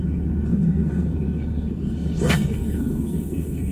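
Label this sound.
fishing rod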